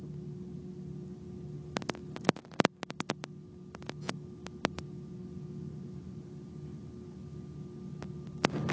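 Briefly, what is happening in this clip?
Steady low hum of an airliner cabin while the aircraft taxis.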